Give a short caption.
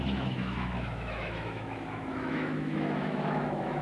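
Twin Allison V-12 engines of a P-38 Lightning at power in a low fly-by.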